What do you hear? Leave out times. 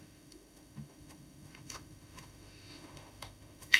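Slime being squeezed and kneaded by hand and pressed onto a wooden tabletop: scattered small clicks and pops.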